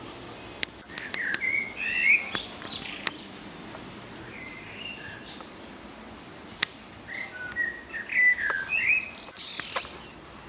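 A bird singing in two short bursts of quick chirping, rising and falling notes, the second starting about six and a half seconds in. A few sharp clicks fall between the notes.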